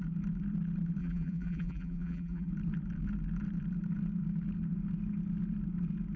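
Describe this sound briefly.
Mountain bike rolling along asphalt, heard through a mounted action camera: a steady hum of the tyres on the road with wind rumbling over the microphone, and scattered small clicks and rattles.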